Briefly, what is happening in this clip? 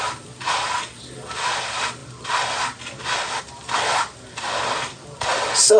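Detangler brush strokes through shampoo-lathered hair.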